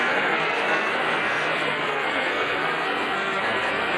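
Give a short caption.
Loud, steady hiss of background noise in the prayer recording, with no voice: the silent final sitting of the prayer before the closing salutation.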